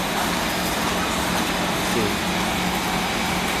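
C151 MRT train standing at the platform with its doors open, giving a steady low hum over a hiss of station noise. A voice starts right at the end.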